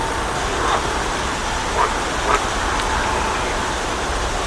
Moorlinse, Kleine Wiltbergstraße, Berlin Buch - frogs, Autobahn
frog concert at Moorlinse pond, noise of nearby Autobahn, a bit of rain and wind, an aircraft descending to Tegel airport, frogs compete in volume, than fade out
(SD702, Audio Technica BP4025)
Berlin, Germany, 12 June 2019, 23:00